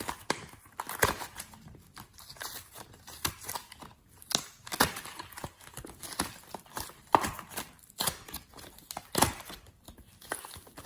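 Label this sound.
clay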